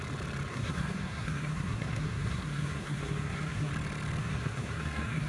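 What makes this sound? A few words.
boat engine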